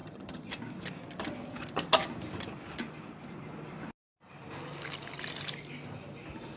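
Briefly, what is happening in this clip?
Wire whisk stirring gram flour in a stainless steel bowl, clinking and scraping against the metal in quick irregular strokes.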